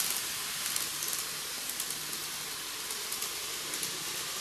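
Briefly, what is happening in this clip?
N-gauge model train (Meitetsu KiHa 8000 diesel railcar set) running away along the track.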